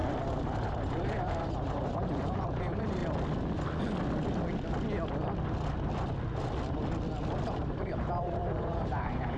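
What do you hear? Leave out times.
Honda scooter's small engine running steadily while it is ridden along a dirt track: an even, unbroken low drone.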